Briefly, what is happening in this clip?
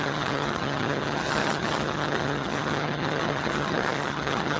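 Rush of air over a radio-controlled model airplane's onboard camera in flight, with the steady drone of its propeller and a faint low tone that wavers slightly. A few short hisses come and go.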